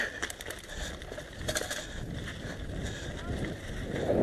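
Wind buffeting the GoPro camera's microphone and mountain-bike tyres rumbling on a dirt track while riding, growing louder toward the end, with a few clicks and rattles in the first two seconds.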